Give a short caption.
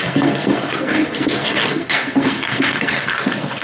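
Small dog whining and whimpering in short repeated bursts, with scattered clicks and scuffles.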